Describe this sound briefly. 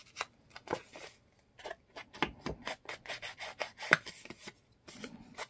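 Foam ink blending tool swiped and dabbed along the edges of a piece of paper.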